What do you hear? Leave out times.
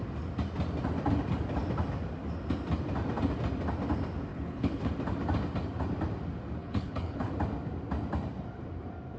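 Electric commuter train passing over a level crossing.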